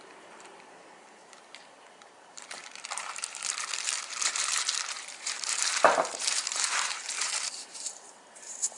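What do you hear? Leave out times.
Cooked noodles being tossed and mixed by hand with red chili sauce in a stainless steel bowl.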